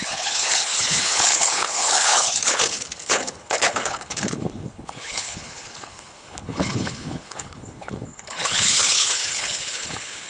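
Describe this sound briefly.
Traxxas Slash 4x4 RC truck's brushless electric motor whining in repeated bursts of acceleration, running on its stock 7-cell NiMH pack, with tyres hissing over the asphalt and many sharp clicks and knocks.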